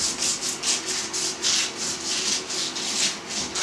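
A kitchen knife sawing back and forth through a dry-cured pork neck (capocollo), a quick rasping stroke about four times a second.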